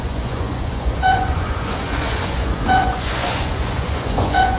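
Hospital bedside heart monitor beeping steadily: three short beeps at one pitch, about 1.6 seconds apart, each beep marking a heartbeat.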